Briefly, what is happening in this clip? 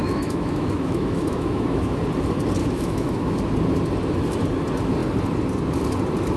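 Steady road and engine noise of a car driving at highway speed, heard from inside the cabin.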